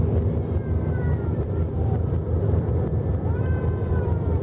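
Steady in-cabin rumble of an Airbus A319-132's IAE V2500 engines and airflow during the climb after take-off, heard from a seat over the wing. Faint high-pitched gliding calls rise over it about a second in and again near the end.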